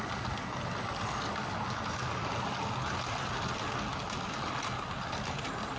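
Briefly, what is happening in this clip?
Model train running along the track.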